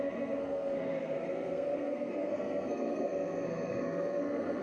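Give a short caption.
Radio-controlled model road-train truck running along the track.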